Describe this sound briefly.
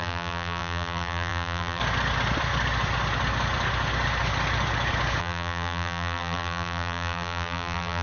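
Fire truck's diesel engine idling steadily with a deep, even rumble.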